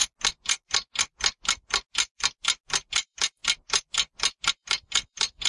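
Clock ticking fast and evenly, about four sharp ticks a second, like a clock sped up to show time passing quickly.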